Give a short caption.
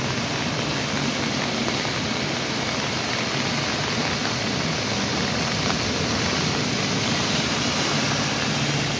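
Steady rush of floodwater flowing fast down a flooded street channel.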